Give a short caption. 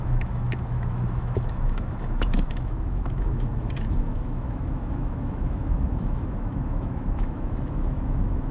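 Ride noise from a camera on the handlebars of a moving electric scooter amid city street traffic.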